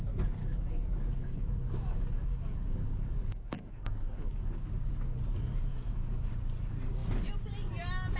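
A car heard from inside the cabin while driving: steady low engine and road rumble with a constant hum. There is a short dip and a couple of sharp clicks about three and a half seconds in.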